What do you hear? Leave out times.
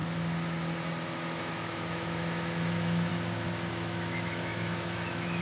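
Boat motor running steadily at cruising speed: an even engine drone that holds one pitch throughout, over a continuous hiss.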